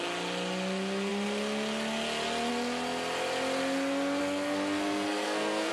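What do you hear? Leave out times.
A tuned BMW 435i's turbocharged 3.0-litre straight-six is run on a chassis dyno through an ARMYTRIX valve-controlled exhaust.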